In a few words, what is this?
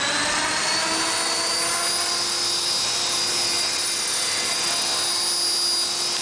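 RC helicopter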